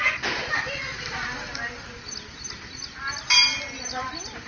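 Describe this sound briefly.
Outdoor chatter of women's voices.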